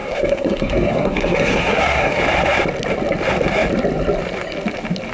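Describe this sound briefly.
Underwater sound picked up by a camera: the gurgling and bubbling of a scuba diver's breathing, with scattered sharp clicks.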